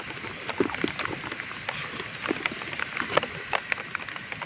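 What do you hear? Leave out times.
Close-up chewing and wet mouth sounds of a raw leafy herb being eaten: a dense run of small crackles and clicks.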